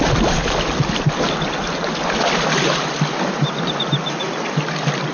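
Kenai River current rushing and lapping around a wading angler's legs, with small splashes and knocks as a hooked fish thrashes at the surface by the landing net.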